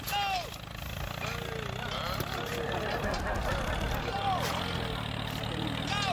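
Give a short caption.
Mini tractor engine running steadily at a low, even pitch.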